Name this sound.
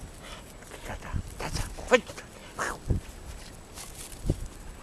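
dog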